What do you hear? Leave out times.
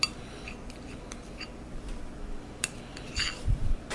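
A spoon clinking and tapping against a bowl and a metal baking pan as sour cream is dolloped onto nachos: scattered light clicks.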